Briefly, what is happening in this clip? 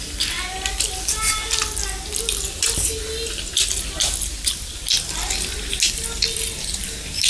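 Close-up wet chewing and lip smacking of a person eating rice and bottle gourd by hand: many sharp, irregular mouth clicks.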